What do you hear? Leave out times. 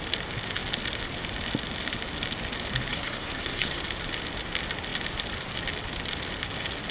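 Underwater ambience picked up by a diving camera: a steady, faint crackle of many tiny clicks over a hiss, with no single event standing out.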